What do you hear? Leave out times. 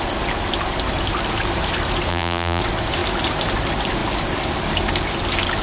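Water falling from a garden water-curtain waterfall and splashing steadily into a pond: an even, unbroken rush of water with many small splashes.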